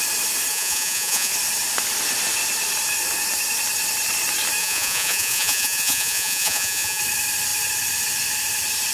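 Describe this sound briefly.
Steady insect chorus: several high droning tones that hold unchanged over a hiss, with a few faint clicks.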